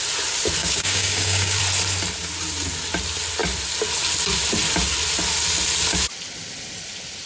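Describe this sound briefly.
Sliced onions sizzling in hot desi ghee in a stainless steel pot, with a spatula scraping and clicking against the pot as they are stirred.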